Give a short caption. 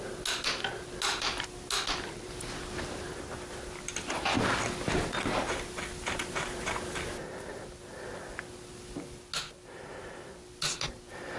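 A socket ratchet clicking in short, irregular runs as fasteners on top of a diesel engine's cylinder head are run down and torqued.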